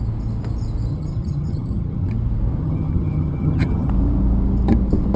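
Outdoor ambience with a steady low rumble and faint bird chirps in the first half, and a few light knocks near the end.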